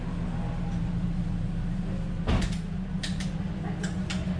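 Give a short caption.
Steady low hum of an engine running.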